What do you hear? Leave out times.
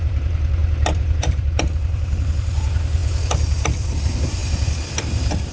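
Hammer striking a wood chisel again and again, cutting a notch into a hardwood boat timber.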